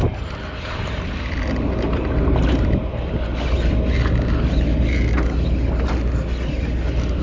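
Wind rumbling on the microphone over choppy water, a steady low noise, with one sharp knock at the start.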